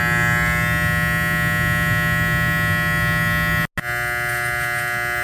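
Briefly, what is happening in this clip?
Electric T-blade hair trimmer running with a steady buzz as it edges the hairline.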